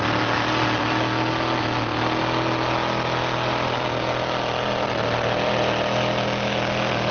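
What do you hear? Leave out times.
Engine of a modified two-wheel-drive pulling pickup running flat out at steady high revs while it hauls a weight-transfer sled down the pulling track.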